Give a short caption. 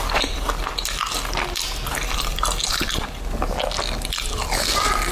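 Close-miked biting and chewing of a crunchy round biscuit: a steady run of crisp crunches and crackles as it is bitten and chewed.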